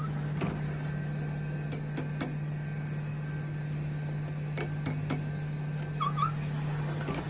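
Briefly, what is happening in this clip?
Steady machine hum in a metal-turning workshop, with scattered sharp metallic clicks and taps as a lathe's three-jaw chuck is tightened on a brake caliper pin with a chuck key.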